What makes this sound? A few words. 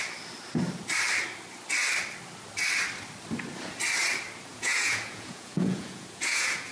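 spray paint can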